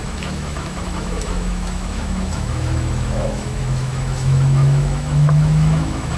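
Alaskan Malamute puppies nursing, making low, steady humming grunts that shift in pitch from one to the next and grow louder about halfway through, with faint suckling clicks.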